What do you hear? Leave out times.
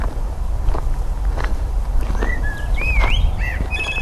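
Footsteps crunching on a gravel track at a steady walking pace.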